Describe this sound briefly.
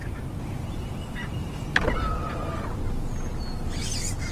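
Wind rumbling on the microphone, with scattered bird calls and clicks and rustles from a fishing rod and reel as a fish is hooked and fought.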